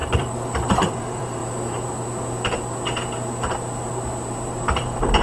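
Computer keyboard keys tapped in a few short, uneven bursts, a handful of separate keystrokes spread over several seconds, as a line of code is typed.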